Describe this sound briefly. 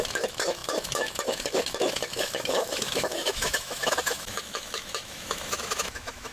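Egg yolks frying and crackling in their own oil in a pot as they are stirred, the oil just beginning to separate out of the yolks. Many quick pops and crackles over a steady sizzle.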